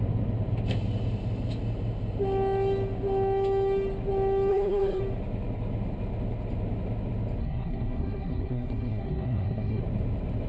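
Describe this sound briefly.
Class 14 diesel-hydraulic locomotive's engine running under its bonnet, a loud, steady low rumble heard from the cab.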